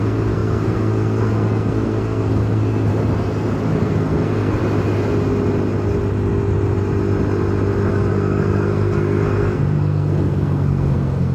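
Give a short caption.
Yamaha R15 V3's 155 cc single-cylinder engine running steadily at highway cruising speed.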